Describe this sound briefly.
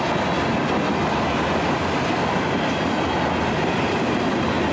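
Freight train of empty covered hopper cars rolling past: a steady rumble of steel wheels on rail with clickety-clack over the rail joints.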